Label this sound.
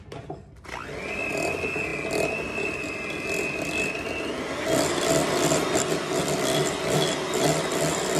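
hand mixer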